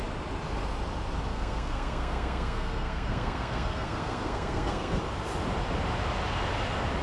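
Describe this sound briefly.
Steady road traffic noise from vehicles passing close by.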